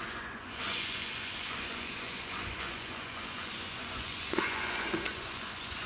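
Steady hiss of raw beef steaks sizzling gently on a kamado grill grate, with a couple of soft knocks as they are set down.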